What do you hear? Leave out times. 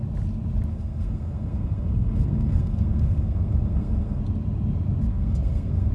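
Steady low rumble of a car being driven: engine and tyre noise.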